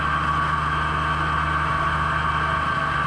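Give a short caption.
Snowmobile engine running under way, heard from on board.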